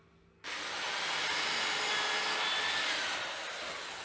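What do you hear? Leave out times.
Corded electric drill boring into timber, its motor whining as it spins up and cutting steadily. Two long runs with a short pause between.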